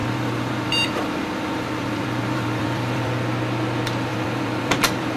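Steady hum of a desktop PC's fans, with one short high-pitched beep from the PC speaker about a second in: the single POST beep a BIOS gives when the power-on self-test passes on reboot. A single sharp click follows near the end.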